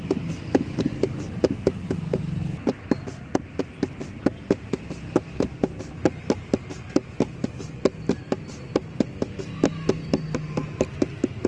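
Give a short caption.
Palms patting jowar (sorghum) dough flat into a roti on a flour-dusted board.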